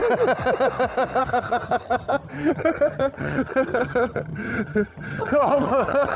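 Men laughing hard in long runs of quick ha-ha bursts, with a short lull about two-thirds of the way through before the laughter picks up again.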